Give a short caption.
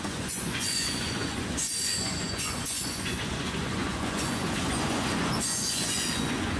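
Freight train's hopper and tank cars rolling past close by: a steady rumble of steel wheels on the rails.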